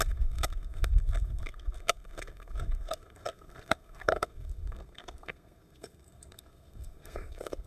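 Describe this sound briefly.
Doberman gnawing a raw frozen pig's foot.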